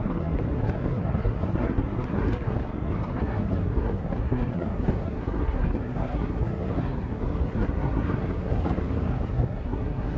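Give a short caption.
Steady low rumble of a Volkswagen Tiguan driving on a dirt road: tyre and road noise mixed with wind buffeting the microphone.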